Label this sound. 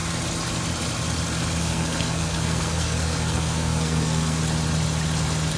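machine hum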